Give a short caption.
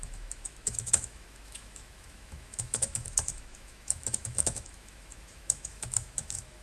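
Computer keyboard typing in short bursts of keystrokes with brief pauses between them.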